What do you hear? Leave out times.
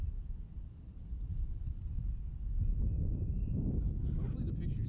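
Wind buffeting the camera microphone.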